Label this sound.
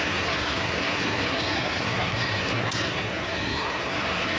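lift ambience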